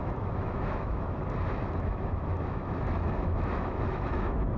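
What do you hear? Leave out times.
Wind rushing over an action camera's microphone on a moving motorcycle, a steady low rumble, with the motorcycle's engine running underneath.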